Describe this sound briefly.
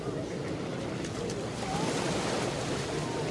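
Sea waves washing ashore, swelling and ebbing, with a few faint short calls above the surf.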